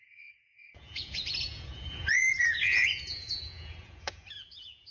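A cricket's steady pulsing trill, then about a second in birdsong takes over: loud chirps and whistles, loudest in the middle and lighter toward the end.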